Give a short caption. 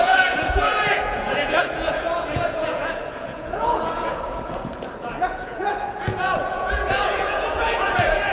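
Players shouting and calling to each other, echoing in a large indoor sports hall, with the sharp thud of a soccer ball being kicked now and then.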